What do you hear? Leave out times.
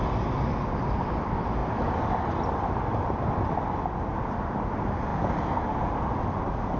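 Steady road traffic noise: cars passing and idling on a wide multi-lane road.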